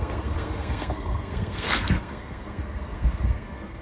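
Wind rumbling on the microphone, with a brief rustle about two seconds in.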